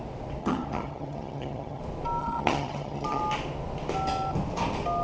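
Four short touch-tone beeps, each two pitches at once, about a second apart, keyed on a handheld amateur radio's keypad, with a few sharp clicks from the keys and handset, typical of sending tone commands to a repeater controller.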